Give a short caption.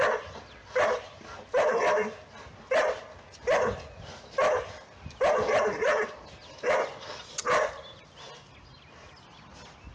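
Dogs fighting, with a dog barking over and over.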